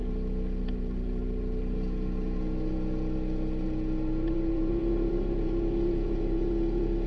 Taman Negara Rainforest, Malaysia - drone log 18/02/2013
long-boat on Sungai Pahang, between Kuala Tembeling and Taman Negara
(Zoom h2, contact mic on wooden floor)